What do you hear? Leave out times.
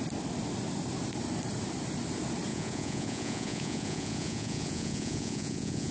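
Ocean surf breaking on a sandy beach: a steady, low rush of waves.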